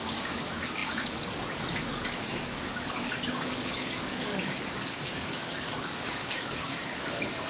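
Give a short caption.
Small birds chirping.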